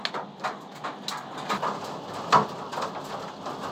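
Hailstones and heavy rain falling on pavement and parked cars: a steady hiss with many small, irregular impacts.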